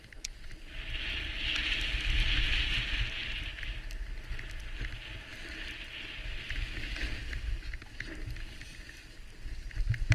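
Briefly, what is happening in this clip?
Skiing or snowboarding down a groomed run: a steady swish of sliding over snow, with louder hissing scrapes where the edges carve turns, and a low wind rumble on the microphone.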